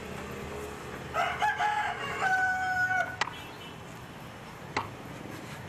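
A rooster crowing once, a crow of about two seconds that ends on a held note, over a steady low background rumble. Two sharp clicks follow.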